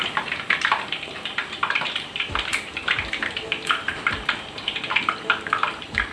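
Pempek kapal selam (egg-filled sago-and-flour dough) deep-frying in hot oil in a nonstick frying pan: steady sizzling with dense crackling pops. The sizzling cuts off abruptly near the end.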